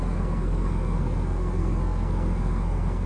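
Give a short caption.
An engine idling steadily: a low rumble with a constant hum.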